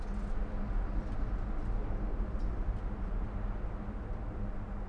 quarry, metal shed, Marušići, Croatia - void voices - stony chambers of exploitation - metal shed
wind bora, plastic bottles